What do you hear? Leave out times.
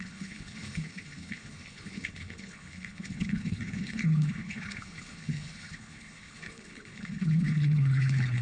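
Scuba diver breathing through a regulator underwater.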